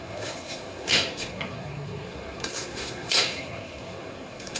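Kitchen knife cutting down through a raw red onion to a wooden board: two crisp cuts about two seconds apart.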